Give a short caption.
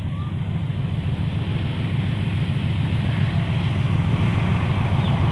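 Diesel locomotive pulling away under power.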